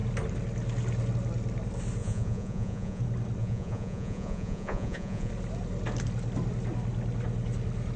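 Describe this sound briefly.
A fishing boat's engine running steadily at idle, a low even hum with a faint pulse, with scattered short clicks and knocks on deck.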